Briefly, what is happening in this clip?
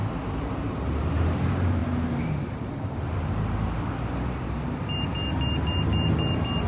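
Street traffic.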